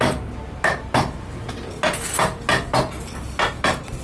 Young-CHUAN palanquin 永川大轎 - Wood scupturing
The traditional artisan using the graver to sculpture the delicate wood. 工藝師使用雕刻刀精細雕刻轎腳